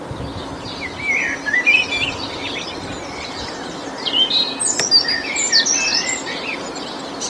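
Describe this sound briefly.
Blue tits and sparrows calling and chirping.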